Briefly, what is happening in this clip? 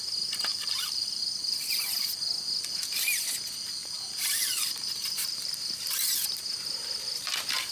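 A steady, high-pitched chorus of crickets trilling in the dark.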